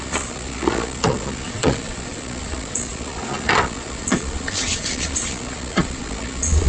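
Scattered light clicks and knocks of a wooden hand-drill fire kit, fireboard, spindle and knife, being handled and set down on a tabletop, about six separate sharp taps. A low rumble comes in near the end.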